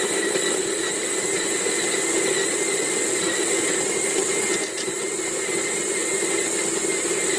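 Electric coffee grinder grinding espresso beans, switching on suddenly just after the start and running loud and steady with a high whine over the grinding noise.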